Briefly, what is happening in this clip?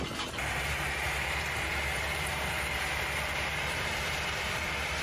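Heavy truck running over rough ground, its body and load rattling and clattering.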